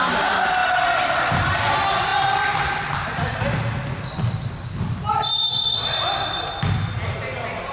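Basketball game in a large echoing gym: a ball bouncing on the hardwood floor in repeated thuds, with players' voices calling out. A brief high squeak comes a little past the middle and is the loudest moment.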